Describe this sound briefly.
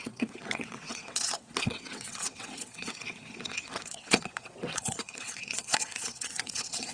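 Close-miked chewing of a mouthful of spicy dumpling: a steady run of small mouth clicks and smacks.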